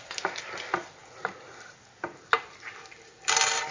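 A spatula scraping and knocking fried potatoes and sausage out of a frying pan into a pot: scattered scrapes and clicks, with a short hiss near the end.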